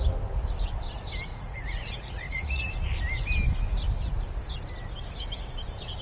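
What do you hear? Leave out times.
Small birds singing and chirping in short repeated calls.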